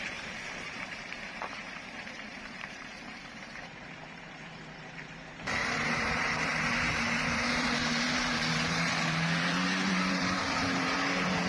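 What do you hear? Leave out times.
Suzuki Carry mini truck's engine working hard as it climbs a muddy slope, its revs rising and falling again and again.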